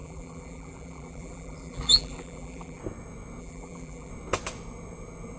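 Steady background hiss with a faint hum, broken by a short squeaky chirp about one and a half seconds in and a single sharp click a little after the middle.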